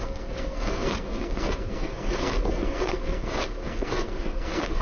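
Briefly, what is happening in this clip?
Shaved ice being bitten and chewed in big mouthfuls.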